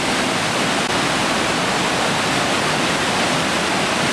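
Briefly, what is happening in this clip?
Whitewater of a swollen torrent pounding over rocks below a waterfall.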